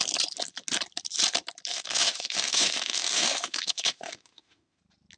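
Foil wrapper of a jumbo pack of trading cards being torn open and crinkled by hand, in a dense run of crackling that stops about four seconds in.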